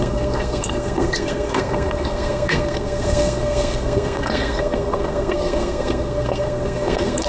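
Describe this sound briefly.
Close-miked chewing of grilled rib-eye steak, with sharp clicks and scrapes of a steel knife and fork cutting on a ceramic plate.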